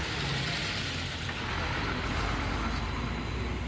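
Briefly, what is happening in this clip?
Roadside traffic: the engines of a heavy tanker truck and passing cars running close by, a steady low rumble throughout, with voices mixed in.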